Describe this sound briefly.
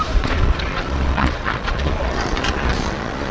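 Trials bicycle hopping and picking its way over river rocks: scattered knocks and clicks of tyres, rims and frame on stone.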